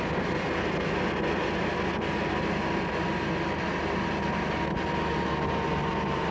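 An off-road 4x4 engine running steadily, with a thin steady whine over the hum.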